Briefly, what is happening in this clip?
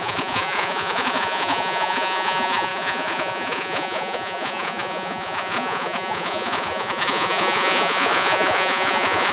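Street traffic ambience: several motor vehicles pass by in turn, each rising and fading.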